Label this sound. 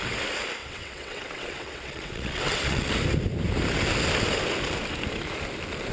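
wind noise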